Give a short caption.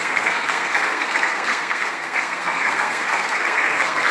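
Audience applause, many hands clapping steadily without a break.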